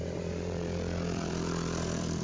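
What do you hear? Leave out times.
Motor vehicles passing by.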